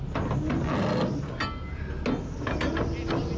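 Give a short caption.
Truck engine running as the rig moves off.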